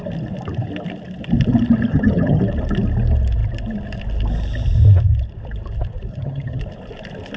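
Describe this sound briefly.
Underwater scuba breathing.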